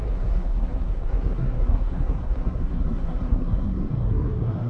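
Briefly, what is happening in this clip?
BMW car's engine and road noise heard from inside the cabin while it is driven at speed on a race track; the low engine note shifts up and down with throttle and gear changes.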